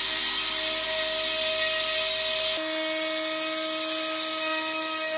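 CNC router spindle (a 3.2 kW Jianken high-speed spindle) milling thin 1/8 inch plywood, with a vacuum nozzle at the cutter sucking up the chips: a steady whine over a loud hiss. The whine shifts in pitch about three seconds in.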